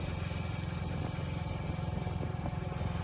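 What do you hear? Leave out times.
Classic motorcycle engine running steadily under way, heard from the rider's seat.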